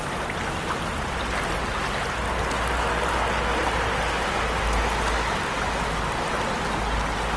Łyna-Zamek - River Łyna near Olsztyn's castle (2)
Without footsteps sound.
21 November 2011, 16:15